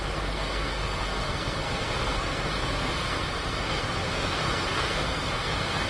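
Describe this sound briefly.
Cessna 172RG Cutlass's four-cylinder Lycoming O-360 engine and propeller running, with wind noise, heard from inside the cockpit through the landing flare and rollout.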